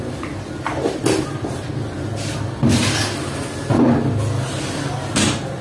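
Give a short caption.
Kitchen utensils knocking.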